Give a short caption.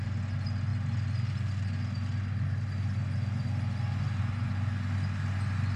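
Diesel engine of a Case IH Steiger 9330 four-wheel-drive tractor running steadily as it pulls a hay merger through the field, growing gradually louder as it approaches.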